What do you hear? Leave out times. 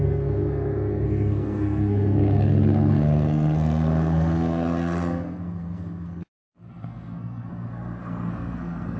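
Cars and a pickup truck driving past one after another, their engines running steadily and revving.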